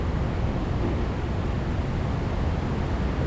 Yuli Township, Hualien County - under the railway tracks
Traffic Sound, Train traveling through the sound, under the railway tracks
Zoom H2n MS+XY
Yuli Township, Hualien County, Taiwan, 9 October 2014